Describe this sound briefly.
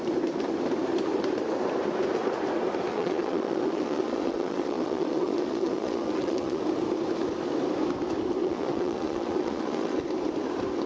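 Ride-on 1½-inch-scale miniature train rolling steadily along its track: a continuous rumble of the cars' wheels on the rails, with faint clicks.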